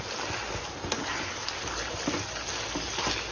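Thick chicken and tomato masala sizzling and bubbling in a nonstick pan on high heat as a wooden spatula stirs it, with a few short scrapes and knocks of the spatula against the pan.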